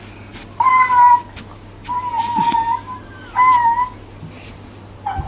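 A small child's high-pitched voice making about five separate held, steady-pitched calls, each half a second to a second long, with a few faint clicks between them.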